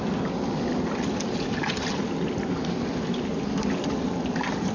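Steady low rumble of wind and river water around a small wooden boat, with a few faint clicks.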